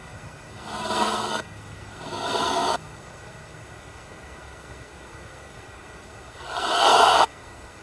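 Bursts of static-laden, garbled sound from a ghost-hunting transcommunication box: four of them, each swelling over about a second and then cutting off abruptly, with a longer gap before the last.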